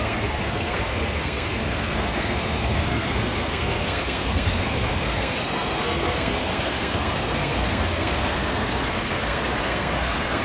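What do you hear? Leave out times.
Steady rushing of waterfalls, with faint, scattered voices underneath.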